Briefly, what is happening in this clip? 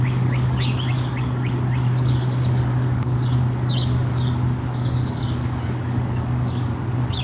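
Small songbirds chirping, many short high notes in quick runs throughout, over a steady low hum and a constant background rumble.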